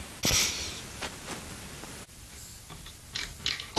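Mostly quiet, with a few faint clicks and taps and one sharp knock about half a second in. Just before the end a cordless drill suddenly starts, spinning the crankshaft of a clear plastic four-cylinder model engine with a steady whine.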